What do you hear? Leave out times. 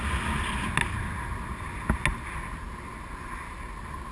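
Rushing airflow over an action camera during a tandem paraglider flight: a steady windy rush with low rumble, broken by occasional sharp clicks and knocks, a few of them in quick pairs.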